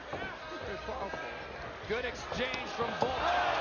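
Dull thuds of punches landing during a flurry in the cage, with faint shouting and crowd noise that swells near the end.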